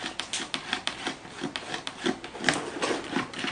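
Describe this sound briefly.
A cat's claws scratching and scrabbling at the inside of a plastic wastebasket lying on its side, a quick, irregular run of clicks and scrapes.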